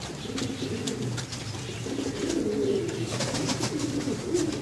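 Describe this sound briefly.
Pouter pigeons cooing over and over in low, repeated phrases.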